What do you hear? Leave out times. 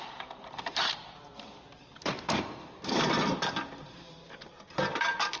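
Several short bursts of a cordless ratchet and metal parts clanking as bolts and brackets are removed from under a pickup's dashboard.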